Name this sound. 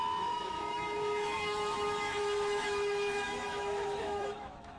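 vehicle horn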